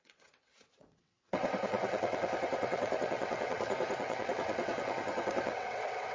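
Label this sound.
lathe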